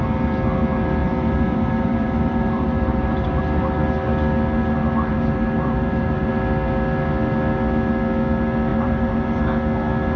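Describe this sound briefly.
Airbus A320-232's IAE V2500 turbofan engines at climb power, heard inside the cabin beside the wing: a steady loud drone with several steady humming tones layered over it.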